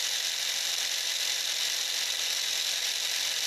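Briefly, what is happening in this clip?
Small electric motor running at a constant speed, driving a 3D-printed plastic gearbox and driveshaft: a steady high-pitched whir with several steady tones in it.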